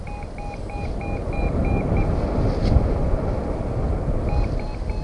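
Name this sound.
variometer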